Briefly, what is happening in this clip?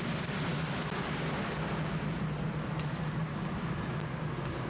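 Steady low drone of a ship's machinery with an even hiss over it and a few faint ticks.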